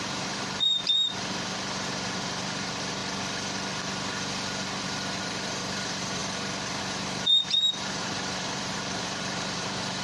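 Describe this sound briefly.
Steady drone of the boom truck's engine idling. Now and then a short high chirp breaks in.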